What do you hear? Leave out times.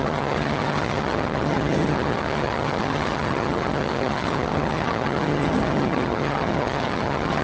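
Steady rush of wind over the microphone of a camera riding on a small airplane in flight, with the airplane's motor and propeller running underneath.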